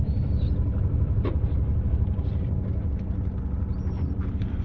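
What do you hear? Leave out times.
Steady low hum of a boat's engine idling, with a few light knocks on the deck.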